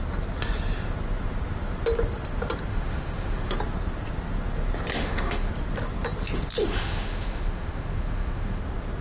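Scattered small clicks and taps of wires and hand tools being handled while joining wires with a crimp butt splice, the sharpest about four and a half and six and a half seconds in, over a low steady hum.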